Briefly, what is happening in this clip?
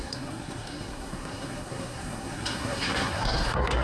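A kitchen cupboard being opened and shut while sauce bottles are fetched.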